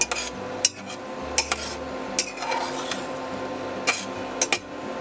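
Metal spatula stirring thick dal in an aluminium pressure cooker pot, scraping and knocking against the pot's sides and bottom in irregular strokes, over a steady hum.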